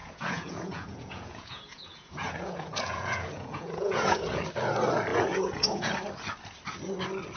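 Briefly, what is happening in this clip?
A Labrador and a boxer-Labrador cross playing tug of war over a rope toy.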